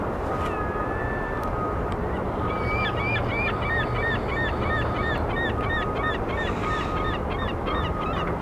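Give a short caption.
Birds calling outdoors.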